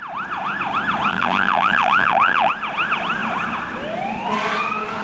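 Emergency siren in a fast yelp, about four up-and-down sweeps a second, switching a little after three and a half seconds in to a slow rising wail that then holds and fades out near the end.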